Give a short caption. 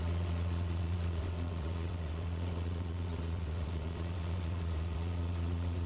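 Cessna 150's four-cylinder Continental O-200 engine and propeller droning steadily in flight, heard inside the cabin.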